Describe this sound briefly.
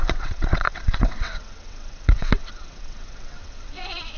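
Knocks and rubbing of a body-worn camera jostled as its wearer moves, with two sharp knocks.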